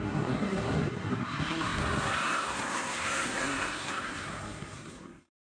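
A racing kart's engine running hard on track. Its pitch dips briefly about halfway through, as if slowing for a corner, then holds steady while fading, and the sound cuts off suddenly near the end.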